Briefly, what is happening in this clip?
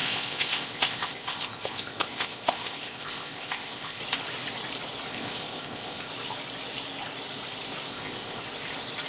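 Tap water running steadily from a hose faucet and splashing over a red sea bream and a wooden cutting board as the fish is rinsed by hand, with many short taps and splashes as the hands and knife move in the stream.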